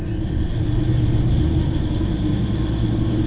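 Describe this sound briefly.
KiHa 40 diesel railcar's original, non-direct-injection DMF15HSA engine idling at a station stop, heard inside the passenger cabin.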